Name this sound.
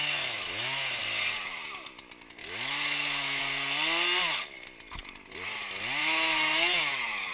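chainsaw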